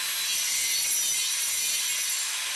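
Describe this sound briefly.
A circular saw mounted under a homemade wooden saw table, running with a steady high whine as small blocks of wood are fed through it again and again; the sound swells each time the blade cuts into the wood.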